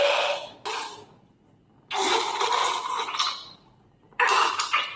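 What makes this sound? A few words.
slime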